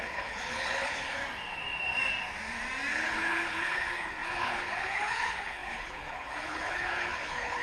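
Several radio-controlled racing motorcycles running around the circuit, their motors whining over one another, each pitch rising and falling as the bikes accelerate and brake through the corners.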